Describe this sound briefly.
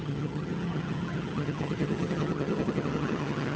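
Road traffic going by: a Suzuki APV van passes.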